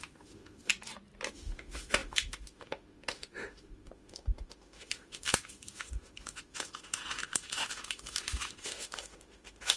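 Waxed-paper wrapper crinkling and tearing as it is peeled off a compressed ration food bar by hand, in scattered crackles that grow denser in the last few seconds.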